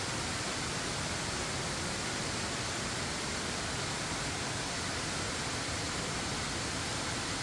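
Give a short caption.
Steady, unbroken rush of Middle Falls on the Genesee River, a wide waterfall pouring into its gorge.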